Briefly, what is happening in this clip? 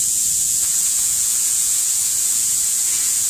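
Compressed-air spray guns of an automatic eyeglass-frame spray painting machine hissing steadily as they spray paint onto a rotating rack of frames.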